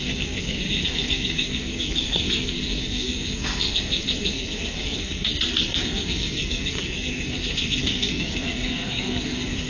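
Insects calling: a steady high-pitched drone with short bursts of rapid chirping every couple of seconds, over a faint low rumble.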